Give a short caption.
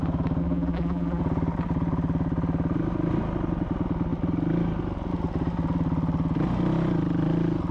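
2019 Honda CRF450L's single-cylinder four-stroke engine running as the dirt bike is ridden along a rough trail.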